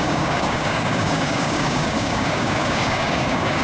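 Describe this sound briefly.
Third-rail electric multiple units running past, with wheels clattering over the rail joints and points and the growl of nose-suspended traction motors.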